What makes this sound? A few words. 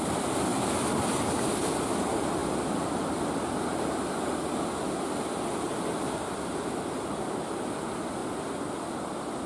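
ocean surf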